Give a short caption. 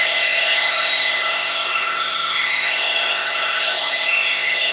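Woodworking machines running and cutting timber: a thickness planer whining steadily as a board feeds through, and later a table saw ripping a board. The sound changes abruptly several times.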